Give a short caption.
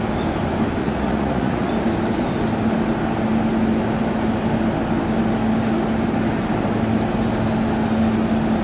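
Commuter electric train standing stopped with its onboard equipment running: a steady hum holding one constant low tone over a bed of noise. Faint high chirps come and go.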